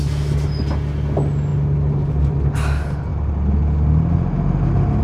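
City bus heard from inside: its engine runs steadily, with two short hisses of air, one at the start and one about three seconds in. About four seconds in, the engine note shifts and rises a little.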